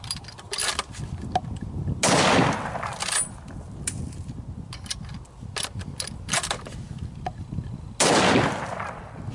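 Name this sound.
rifle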